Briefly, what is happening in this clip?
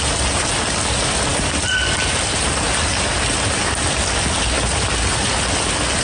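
Steady rain falling on leafy plants.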